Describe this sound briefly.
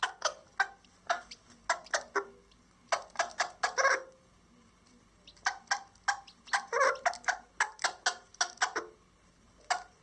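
Mother hen clucking in quick runs of short notes, the clucking call she uses to bring her chicks to food, broken by a few short pauses.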